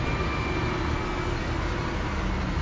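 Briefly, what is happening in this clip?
Heavy diesel engine of a dump truck running steadily, its pitch rising and falling as it revs up and down under load.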